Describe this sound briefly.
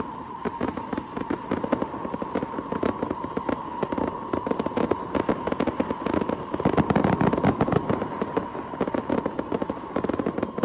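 Fireworks going off without a break.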